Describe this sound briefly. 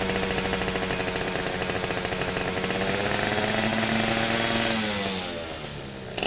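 Suzuki Satria 120 two-stroke single-cylinder engine with a CMS ABRT20 underslung expansion-chamber exhaust, free-revved at a standstill.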